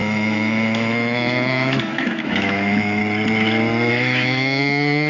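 A person imitating a truck engine with the voice: two long, drawn-out engine hums, each rising slowly in pitch like a revving motor, with a short break a little past one and a half seconds in.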